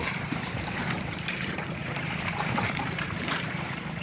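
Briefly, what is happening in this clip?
Small marine engine of a bangka outrigger boat running steadily at sea, with scattered light knocks over it.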